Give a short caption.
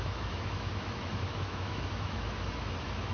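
Honolulu Skyline metro train running between stations, heard from inside the car.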